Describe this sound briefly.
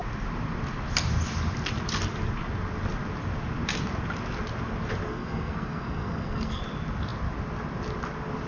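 Water lapping and sloshing against the hull of a fishing boat.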